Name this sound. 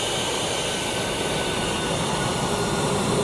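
jet engine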